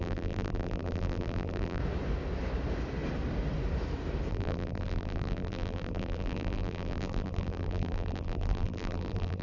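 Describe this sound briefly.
Freight train rolling past: a steady low rumble of wheels on rail with no let-up.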